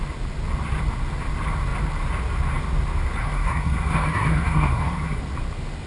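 Wind rumbling on the microphone, with a faint hiss that swells over the middle seconds and fades near the end.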